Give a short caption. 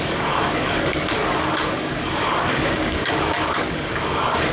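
Air-resistance rowing machine being pulled hard.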